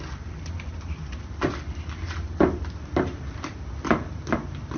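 Homemade glue slime being kneaded by hand in a plastic tub: a series of short wet squishes and pops, about two a second from one and a half seconds in.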